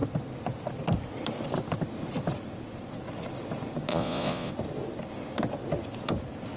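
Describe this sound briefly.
Irregular sharp clicks and taps of a hood release cable and plastic parts being handled and fitted at the hood release lever under the dashboard.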